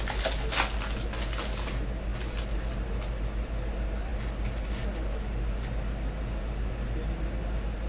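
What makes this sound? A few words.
card pack wrapper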